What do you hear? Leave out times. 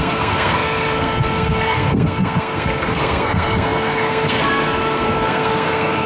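Steady hum of a large indoor climbing hall, with a few short bursts of spectators' voices rising out of it.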